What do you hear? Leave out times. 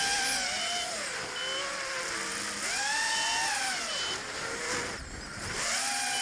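FPV quadcopter's electric motors whining loudly with wind rush, their pitch rising and falling as the throttle changes.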